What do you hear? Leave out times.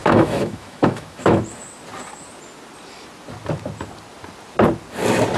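Sliding shed doors made from reused rain shutters rumbling and rattling along their track.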